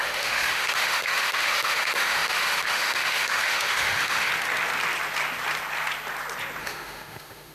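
Audience applauding, the clapping fading out near the end.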